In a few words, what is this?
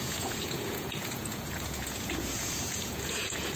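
cat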